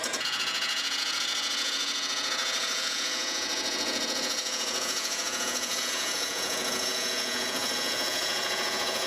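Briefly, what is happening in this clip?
Carbide negative-rake scraper cutting a spinning epoxy-resin bowl blank studded with hardwood cubes on a wood lathe.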